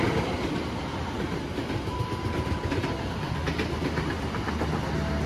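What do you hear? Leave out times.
A train passing through the station, its wheels clattering over the rail joints.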